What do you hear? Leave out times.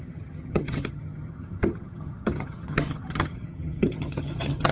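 Dense, irregular crackling and clicking, like fine crinkling or rustling.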